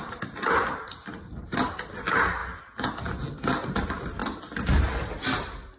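Irregular sharp clicks and knocks, the two loudest about one and two seconds in, with a low thump near the end.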